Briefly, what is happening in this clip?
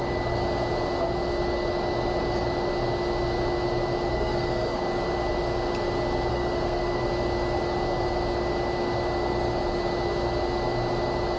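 Workshop dust collector and sliding table saw running steadily, a constant drone with a steady whine.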